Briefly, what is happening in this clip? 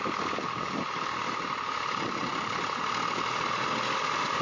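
Farm tractor's diesel engine running under load while pulling a disc plough through rough ground.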